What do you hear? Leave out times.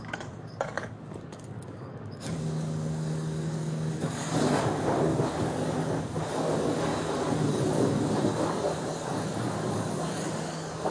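Self-serve car wash high-pressure system: a few sharp clicks.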